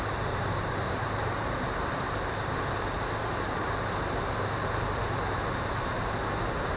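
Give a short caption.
A passenger boat's engine running steadily: a constant low hum with an even rush of noise over it.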